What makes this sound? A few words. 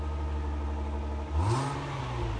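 car exhaust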